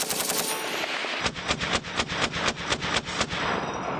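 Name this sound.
machine gun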